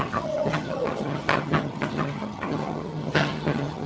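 Hooves of a sheep knocking irregularly on a slatted timber pen floor as it walks about, with voices faint in the background.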